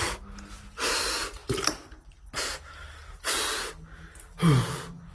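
A man breathing hard and fast close to the microphone, about one loud breath a second, with a short falling vocal sound near the end.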